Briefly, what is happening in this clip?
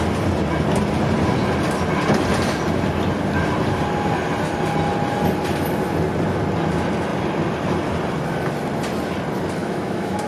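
Electric street tram running along its rails, heard from inside the front of the car.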